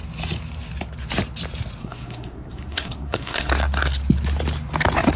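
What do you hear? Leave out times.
Cardboard box parts and plastic wrapping being handled: scattered rustles, crinkles and light taps.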